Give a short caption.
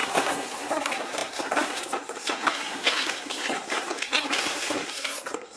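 Wine corks clattering and rustling against each other and a plastic box as a dog noses and digs through them, searching for hidden food.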